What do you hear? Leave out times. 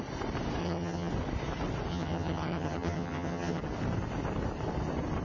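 Diesel bus engine running at speed under a steady rush of road and wind noise, heard from on board a moving bus; a faint whine drifts slowly up and down in pitch.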